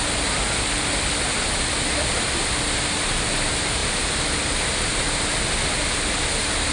Taipei, Taiwan - Man-made waterfall
Wanhua District, Taipei City, Taiwan, 3 November 2012